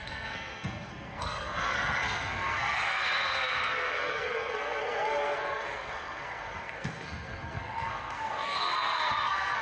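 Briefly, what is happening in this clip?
Volleyball being played in a large, echoing gymnasium: ball contacts and footfalls on the hardwood, short referee whistle blasts, and the crowd and players shouting and cheering in two loud surges as points are won.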